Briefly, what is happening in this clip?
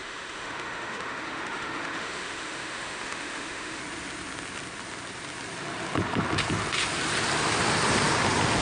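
Car traffic on a wet road: a steady hiss of tyres on wet asphalt and rain.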